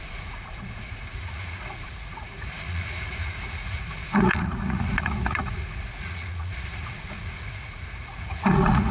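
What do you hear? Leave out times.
A motorboat's engine running low and quietly.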